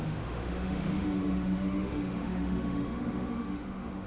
amsterdam, vijzelstraat, traffic and bells
different kind of traffic passing by. in the distance an hour bell
international city scapes - social ambiences and topographic field recordings
Amsterdam, The Netherlands, July 2010